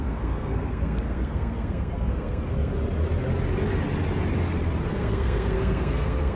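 Road traffic running past, a steady rumble with a rush that rises and fades around the middle as one vehicle passes close.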